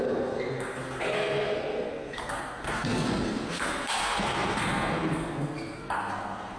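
Table tennis rally: the celluloid-style ball pinging off rubber bats and bouncing on the table, a run of quick sharp hits about halfway through, with echo from a large hall.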